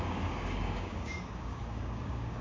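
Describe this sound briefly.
Road traffic on a town street.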